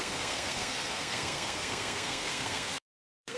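Steady rush of a waterfall splashing down a rock channel close by. It cuts off suddenly about three seconds in, and after half a second of silence a quieter water sound returns with a short call from a person's voice.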